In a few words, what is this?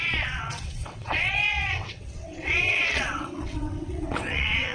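cat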